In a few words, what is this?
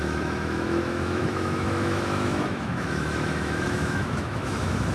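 motorcycle engine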